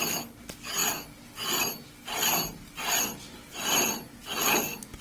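Large steel nut being spun by hand on the freshly cut threads of a hydraulic cylinder: metal scraping with a high ring, in about eight even strokes, one every three-quarters of a second or so.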